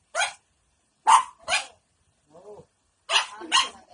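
A dog barking: six short, sharp barks, two of them in quick pairs.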